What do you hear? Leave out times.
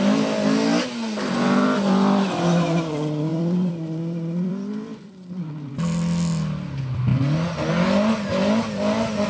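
Rally cars at speed one after another, engines revving high and dropping in pitch again and again through gear changes and lifts.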